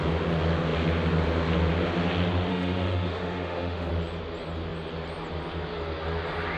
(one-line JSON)
{"title": "Golecin district, speedway racing stadium - speedway race", "date": "2016-05-01 17:27:00", "description": "(binaural). one round of speedway race. fans cheering, racers being introduced, roar of the engines, announcer summarizes the race. (sony d50 + luhd PM-01Bins)", "latitude": "52.43", "longitude": "16.89", "altitude": "83", "timezone": "Europe/Warsaw"}